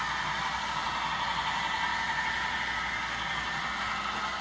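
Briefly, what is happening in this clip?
Steady mechanical whirring hum with a faint high whine, unchanging throughout.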